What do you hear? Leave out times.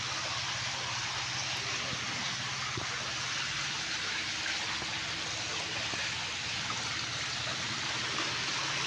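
Shallow water running over a concrete and mossy stone bed.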